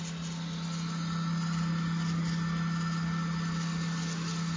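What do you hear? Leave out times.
K40 CO2 laser engraver running while it engraves wood: a steady low hum from its fans and pumps, with faint high ticking.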